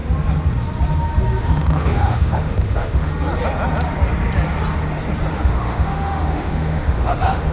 Bali Dist., New Taipei City, Taiwan - Under the bridge
Under the bridge, singing
Sony PCM D50